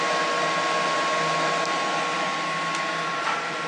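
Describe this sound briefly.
Steady whir of the CNC router's machinery and cabinet cooling fans, with a steady high electrical whine over it.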